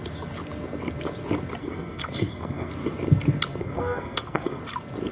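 Close-up mouth sounds of people biting and chewing slices of ripe Indian mango: soft wet smacks and clicks scattered irregularly throughout.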